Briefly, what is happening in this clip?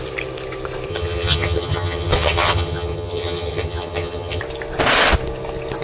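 Cats eating wet cat food from plastic bowls, with faint wet chewing and small clicks. A steady low hum runs underneath, and a few louder knocks stand out.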